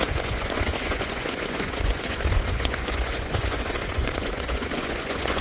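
Steady rain falling, a dense patter of fine drops hitting the canal surface and bank, with a low rumble underneath.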